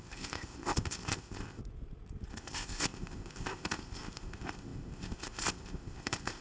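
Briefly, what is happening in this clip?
A craft knife slicing and scraping through packing tape on a cardboard parcel, with irregular taps, scratches and rustling as the tape is picked at and peeled back and the box is handled.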